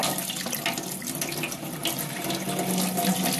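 Tap water running over mushrooms in a wire-mesh strainer and splashing into a stainless steel sink as they are rinsed.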